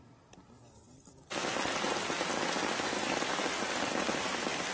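Heavy rain falling, a loud dense hiss of drops that starts abruptly about one and a half seconds in.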